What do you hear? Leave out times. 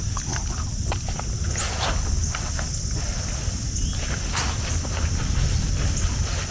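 Footsteps through pasture grass, with scattered short rustles and clicks, over a steady high-pitched hiss and a low rumble.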